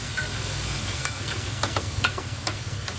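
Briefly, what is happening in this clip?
Pad thai noodles sizzling in oil on a large flat round pan, with metal spatulas clicking and scraping against the pan as they stir and toss.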